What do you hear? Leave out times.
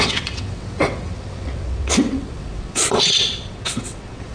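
Foley of a paper banknote and coins handled on a small metal tray on a table: a string of short clicks and knocks.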